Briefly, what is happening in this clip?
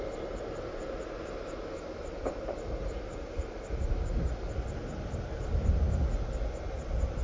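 Steady airport ramp hum from the parked Boeing 787 and its ground equipment.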